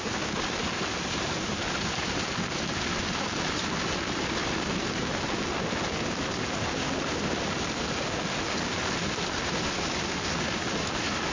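Steady rain falling, an even wash of fine drops that holds unchanged throughout.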